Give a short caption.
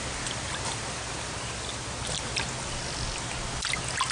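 Water in a steel basin splashing and dripping as plucked quail are handled and rinsed.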